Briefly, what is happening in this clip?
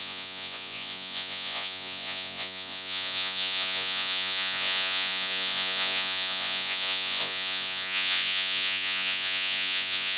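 Ginger paste and whole spices sizzling in hot mustard oil in a metal kadai, stirred with a flat metal spatula.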